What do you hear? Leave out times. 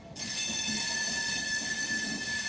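LHB passenger coaches rolling slowly past, their wheels squealing against the rails.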